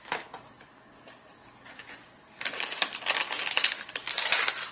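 Crinkling of plastic packaging being handled: a single click near the start, then a dense run of crackles from about halfway through.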